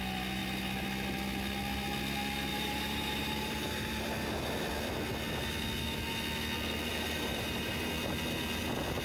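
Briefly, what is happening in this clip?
Romet Ogar 205 moped's 50 cc two-stroke engine running steadily while riding.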